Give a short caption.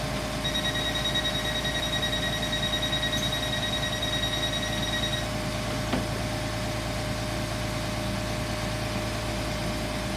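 Class 769 bi-mode train's underfloor diesel generator engines idling with a steady hum.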